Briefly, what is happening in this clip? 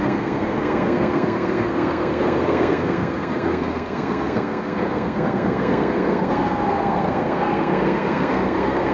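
Racing go-kart's motor heard from onboard, running steadily at speed, its pitch dipping and rising again several times.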